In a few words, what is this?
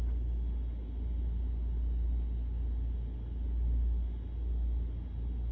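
cat purr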